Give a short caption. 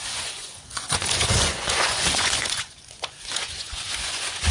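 Plastic bags crinkling and strawberry seedling leaves rustling as the bagged seedlings are handled out of a cardboard box and set down, with a few soft knocks.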